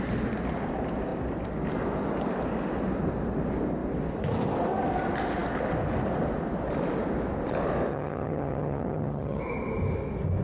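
Hockey game play in a rink: a constant noise of play with several sharp knocks of sticks and puck, the loudest about four, five and seven and a half seconds in.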